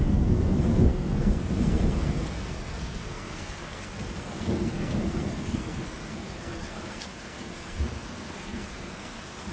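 Thunder rumbling and fading over steady rain, with a second, softer rumble about four and a half seconds in and a brief thump about seven and a half seconds in; by the end only the rain is left.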